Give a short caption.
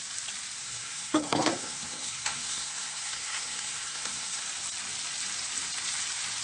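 Diced onions, carrots and garlic sizzling in oil in a non-stick granite frying pan, stirred with a spatula.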